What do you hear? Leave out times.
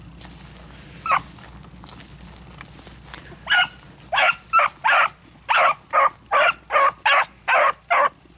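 Hunting beagles giving tongue while running a scent trail.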